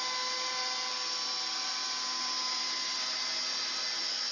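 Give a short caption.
A Snik 10 hp electric chainsaw mill sawing lengthwise through a pine block under its automatic feed: a steady, high, whining chain-and-motor sound.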